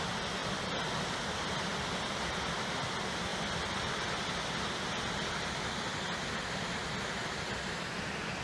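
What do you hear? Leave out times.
Steady rushing of water falling down the 33-metre Düden waterfall.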